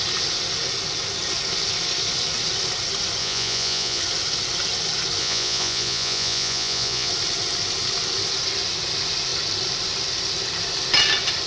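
Chicken pieces deep-frying in a pot of oil: a steady sizzle. A brief clatter near the end.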